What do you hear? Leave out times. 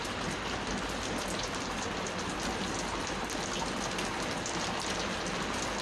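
Steady rain falling on wet pavement: a dense, even hiss with many separate drops ticking through it.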